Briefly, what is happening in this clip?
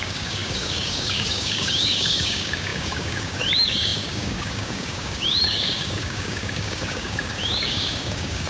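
Field-recorded soundscape.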